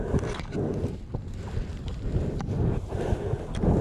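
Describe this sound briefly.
Dry grass rustling and crackling as a hand pushes through a dense tussock close to the microphone.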